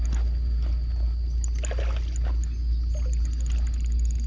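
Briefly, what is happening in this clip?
Light splashing and trickling water from a hooked barramundi struggling at the surface close to the bank, heard over a steady low rumble of wind on the microphone, with faint high chirping throughout.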